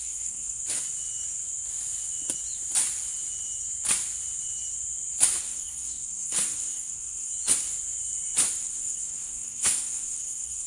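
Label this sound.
machete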